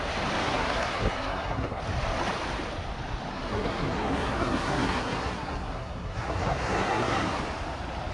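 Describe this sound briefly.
Small waves washing onto a sandy shore.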